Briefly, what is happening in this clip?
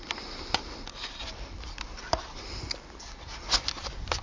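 Handling noise from a handheld camcorder being turned round and gripped: irregular sharp clicks and rustling over a low rumble.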